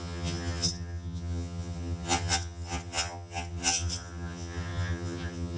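Sharp clinks and clicks, about nine, most of them bunched in the middle, as the glass light globe and brass fitter of a Hampton Bay Genoa ceiling fan are handled. The fan motor's low hum runs underneath.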